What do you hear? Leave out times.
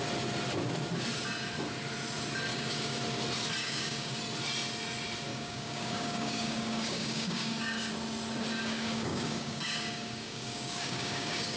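Steady, loud machinery noise around an Amada NCLH8 coil feeder.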